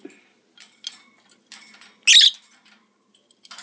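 A lovebird gives one short, sharp, high-pitched squawk about two seconds in, during a squabble at the food bowl. A few faint clicks come before it.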